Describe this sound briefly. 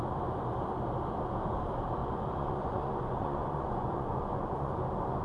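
Steady road and tyre noise of a car cruising at motorway speed, heard from inside the car. It is an even rumble without changes or knocks.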